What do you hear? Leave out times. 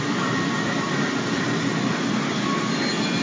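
Steady low mechanical rumble with a hiss over it, the constant background running of workshop machinery.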